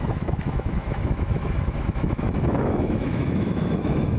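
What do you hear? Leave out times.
Motorcycle running at riding speed, its engine under heavy wind buffeting on the microphone.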